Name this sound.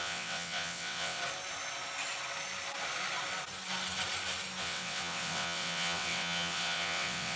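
CNC router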